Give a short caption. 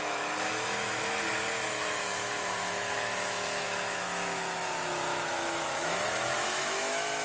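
A hot rod pulling tractor's V8 engine runs hard under load as it drags the weight sled.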